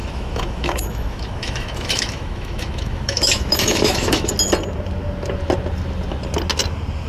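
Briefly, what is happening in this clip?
Tow chain and hook clinking and rattling in short metallic clicks as they are moved and hooked onto a corner of an overturned car, over a steady low engine rumble.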